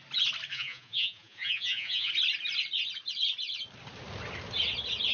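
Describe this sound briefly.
A flock of budgerigars chattering continuously, a dense stream of short, high chirps and warbles.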